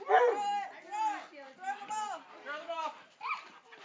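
A person's high-pitched voice making a string of short rising-and-falling vocal sounds, about two a second.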